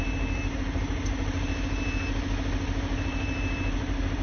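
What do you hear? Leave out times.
Heavy diesel dump truck engine running with a steady low drone, heard from the cab.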